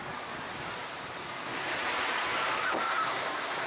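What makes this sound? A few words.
wind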